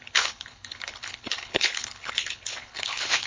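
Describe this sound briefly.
Foil wrapper of a Pokémon trading-card booster pack crinkling and tearing as it is opened and handled.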